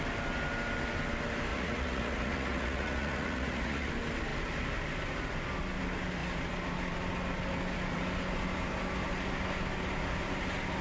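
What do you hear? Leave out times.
A race car's engine at speed, heard from inside the cabin over loud road and wind noise: a loud, steady drone whose pitch steps and glides a few times as the car slows for a corner and accelerates again.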